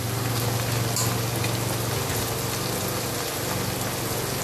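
Cut okra frying in hot oil in a karahi: a steady sizzling hiss, over a steady low hum, with one short click about a second in.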